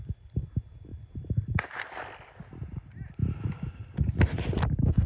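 A gunshot about two seconds in, its crack dying away over about half a second, and a second loud burst around four and a half seconds in. Underneath run the heavy thumps of running footsteps, several a second, from the person with the camera chasing the hog.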